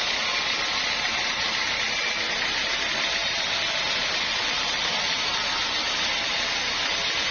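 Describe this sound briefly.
Band sawmill running with its blade ripping lengthwise through a teak log: a steady, unbroken machine noise.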